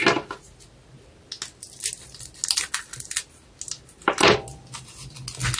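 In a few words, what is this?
plastic bag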